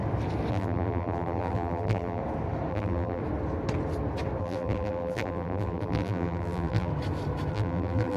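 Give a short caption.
Basketball bouncing and being played on an outdoor concrete court: scattered sharp knocks at irregular intervals over a steady low rumble.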